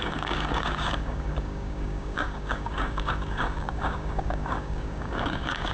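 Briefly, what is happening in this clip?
Crisp potato sticks being crunched and chewed close to the microphone, with a foil snack wrapper crinkling in several louder stretches as it is handled.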